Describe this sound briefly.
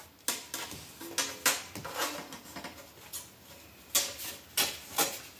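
Handsaw cutting a door sweep in a plastic miter box, back-and-forth strokes in several spells with brief pauses between.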